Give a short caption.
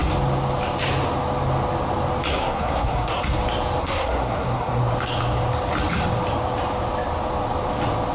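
Light, irregular clicks and taps of clear acrylic panels being handled and slotted into the LED Nixie clock kit's frame.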